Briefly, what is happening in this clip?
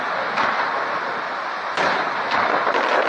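Fireworks display.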